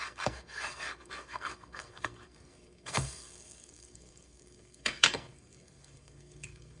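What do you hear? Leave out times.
Pancake batter cooking in a hot nonstick pan without oil, a faint sizzle, broken by several short scrapes and knocks of a metal spatula against the pan as pancakes are turned.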